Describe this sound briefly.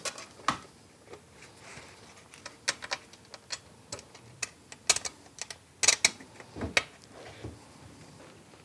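Light, irregular clicks and taps of small steel screws being picked up and set into the holes of a thin copper scratchplate, the metal plate ticking as it is handled.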